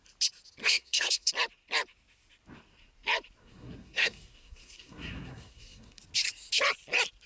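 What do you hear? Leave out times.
Laika hunting dog barking at a hole where a marten has gone to ground.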